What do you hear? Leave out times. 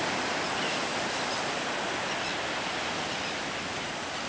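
Ocean surf breaking on a sandy beach.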